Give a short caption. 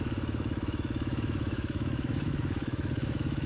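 Dirt bike engine running steadily under way on a trail ride.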